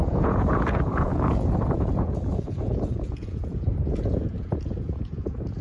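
Strong wind buffeting the camera microphone: a heavy, unpitched low rumble that eases somewhat in the second half.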